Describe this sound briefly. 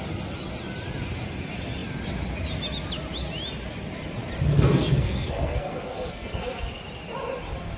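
Several small birds chirping and calling over a steady outdoor background noise.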